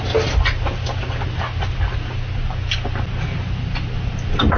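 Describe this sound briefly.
Close-up eating sounds: chewing a mouthful of rice with scattered clicks of a metal spoon and fork against plastic takeaway trays.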